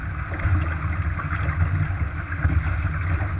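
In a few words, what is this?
sailboat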